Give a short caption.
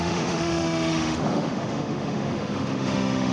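Onboard sound of a KTM RC390's single-cylinder engine at speed on a race track, over wind rush. The revs climb hard under acceleration and fall away into the corners several times.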